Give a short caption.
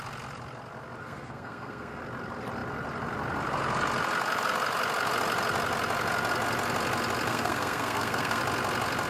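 International DT466 inline-six diesel engine running at idle, heard up close at the open engine bay.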